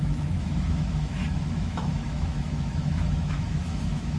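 A steady low rumble of background machinery, with a few faint knocks and scrapes as a sheet of drywall on a test frame is handled and turned around.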